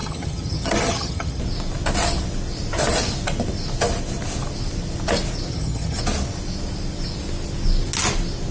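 Kitchen knife slicing a tomato on a plastic cutting board: a few irregular taps of the blade on the board, with a louder knock about eight seconds in.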